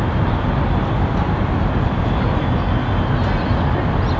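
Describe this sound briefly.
Steady outdoor city ambience: a constant low rumble with no distinct events standing out.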